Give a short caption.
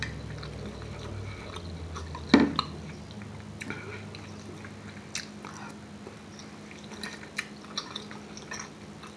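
Chewing and biting of a mouthful of ramen noodles and mussels, with scattered light clicks from a metal fork and mussel shells against the bowl.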